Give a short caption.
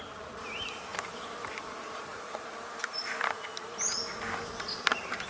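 Bees buzzing steadily among garden flowers.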